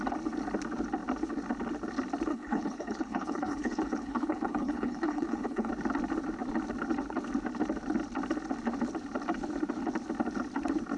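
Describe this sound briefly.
Mountain bike riding along a leaf-covered forest dirt track, heard through the bike-mounted camera: a steady rumble of tyres on rough ground with a dense, constant rattle.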